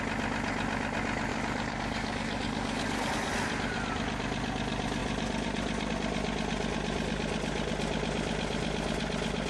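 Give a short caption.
Big diesel engine idling steadily.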